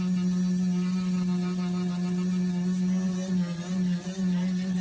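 4.5-inch angle grinder with a sanding disc running steadily, its motor giving a constant hum as the disc sands down cured epoxy on an aluminum canoe hull. The hum wavers briefly a few times past the middle.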